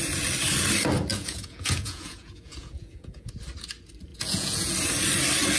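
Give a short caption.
OLFA 25 mm snap-off utility knife slicing along corrugated cardboard.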